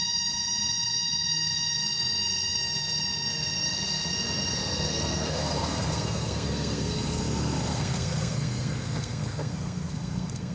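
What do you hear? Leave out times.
Distant engine: a steady high whine made of several tones over a low rumble.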